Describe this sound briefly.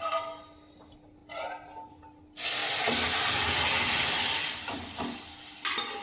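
Metal ladle scraping and clinking against a pressure cooker and a steel kadai as cooked dal is poured into a mustard-oil tadka.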